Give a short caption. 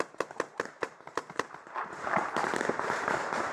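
Paintball markers firing.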